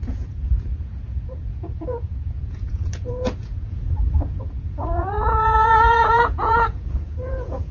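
Chickens clucking in short, scattered calls. About four and a half seconds in, one chicken gives a long drawn-out call that rises at first and then holds for about a second and a half, followed by a short call.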